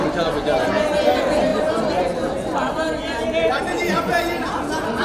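Overlapping chatter of many voices: photographers calling out to people posing on a press wall, in a large echoing hall.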